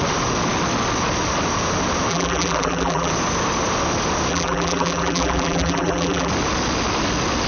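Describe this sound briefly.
RC helicopter's motor and rotor heard through its onboard camera: a steady high whine over a constant rush of air noise, holding even throughout.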